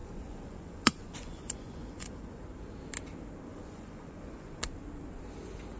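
Five short, sharp metallic clicks as a steel snap ring is handled on the tips of snap ring pliers, the loudest about half a second in.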